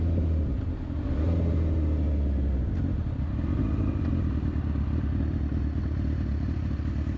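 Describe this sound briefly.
Suzuki GSX-R sport motorcycle engine running under way.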